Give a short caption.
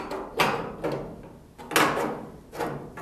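Bent sheet-metal mock-up piece knocking and clanking against a car grille as it is shifted and pressed into place: several separate knocks, each with a short metallic ring.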